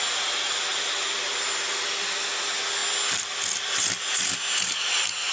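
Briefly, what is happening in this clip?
Vacuum cleaner running with a steady suction hiss and a high whine.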